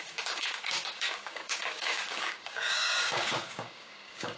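Small airbrush makeup bottles being lifted out of their box, clicking and knocking against each other and the packaging in a quick irregular series of sharp taps.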